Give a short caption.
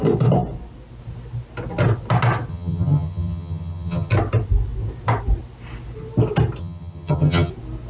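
Irregular clicks, taps and light knocks of a small screwdriver, screws and a thin client's metal shield and plastic case being handled during disassembly.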